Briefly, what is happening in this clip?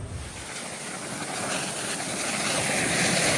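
A large mass of burning matches flaring up with a loud rushing fire noise that swells and eases.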